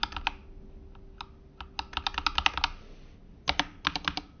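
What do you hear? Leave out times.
Typing on a Razer Huntsman Tournament Edition with Razer linear optical switches on a bare aluminium plate.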